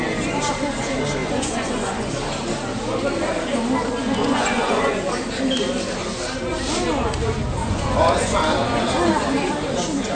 Salah e-Din St, Jerusalem - Post offive at Salah A Din st. Jerusalem
Post offive at Salah A Din st. Jerusalem.
Murmur, Arabic.
March 2019